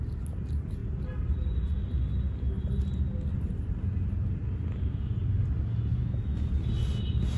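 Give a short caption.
A Persian kitten purring close up, a steady low rumble.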